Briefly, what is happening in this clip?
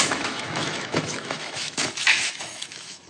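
A run of crashes, bangs and clatters of things being knocked over: someone tripping into a stack of boxes and a mop.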